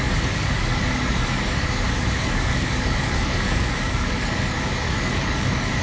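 Car engine idling steadily, left running to warm up after a cold start at −22 °C.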